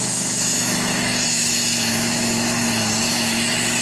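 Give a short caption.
Competition pulling tractor's V8 engine at full throttle through a pull, with a high whine over the engine note.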